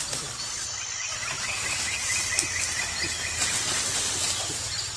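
Rainforest ambience: a steady hiss of insects, with a quick run of short, evenly spaced chirps for about two seconds in the middle.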